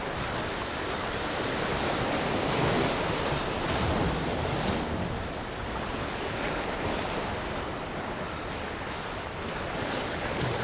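Surf breaking and washing over jetty rocks, swelling in surges with each wave, with wind on the microphone.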